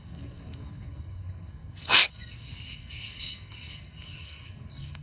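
Sulphur-crested cockatoos in a foraging flock. One gives a single short, loud, harsh screech about two seconds in, followed by softer calls from the flock.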